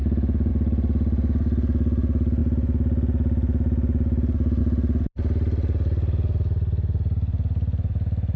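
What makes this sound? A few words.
ATV engine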